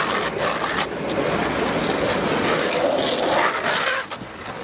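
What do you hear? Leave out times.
Longboard wheels rolling and scraping on asphalt at speed, with wind rushing over the microphone.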